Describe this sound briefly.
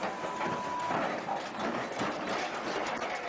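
Tracked self-propelled gun running, its steel tracks clattering, with a steady high whine.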